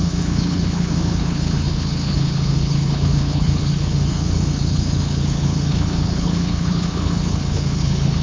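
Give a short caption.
Wood-Mizer LT35 bandsaw mill running steadily under load as its band blade saws lengthwise through a log.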